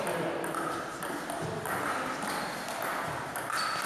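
Table tennis rally: the celluloid ball clicks off the bats and the table in quick alternation, about every half second, with one sharper, louder hit near the end.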